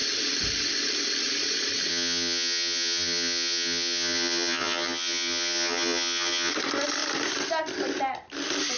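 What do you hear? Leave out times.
Hexbug BattleBots toy robots running: a steady whirring hiss of their small electric motors and spinning disc weapon.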